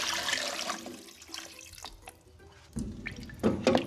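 Water being poured into a pot of browned pork pieces and seasoning base: a rushing splash that fades out about a second in. After it come a few short knocks, like a wooden spoon moving the pieces in the liquid.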